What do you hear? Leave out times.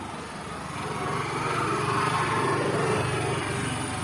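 A motor vehicle passing unseen.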